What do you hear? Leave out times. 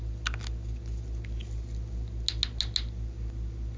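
Hard plastic clicks and snaps as small plastic toy containers are handled and pulled open.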